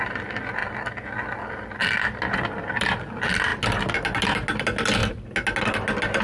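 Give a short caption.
Marbles rolling through a plastic marble run, with a continuous rolling rattle in the plastic tracks and funnels. It is broken by many sharp clicks and clacks as the marbles drop through the tubes and strike the pieces, some in quick clusters.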